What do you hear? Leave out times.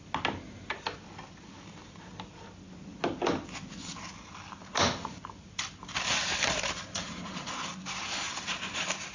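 Old paper piano roll being handled and loaded into a pianola: the brittle paper leader rustles and crinkles as it is unrolled, with scattered knocks and clicks from the roll and spool fittings.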